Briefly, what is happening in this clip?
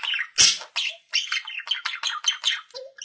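Budgerigar chattering.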